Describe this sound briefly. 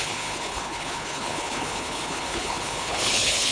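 Automatic pin-assembling and packaging machine running: a steady dense hiss over a low mechanical hum.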